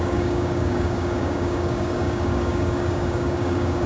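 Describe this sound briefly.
Jointer running while a maple board is fed across its cutterhead, giving a steady machine hum and cutting noise.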